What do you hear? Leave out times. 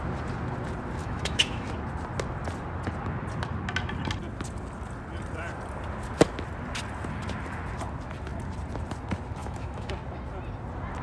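Tennis balls struck by rackets during a rally on an outdoor hard court.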